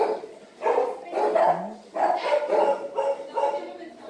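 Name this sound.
dog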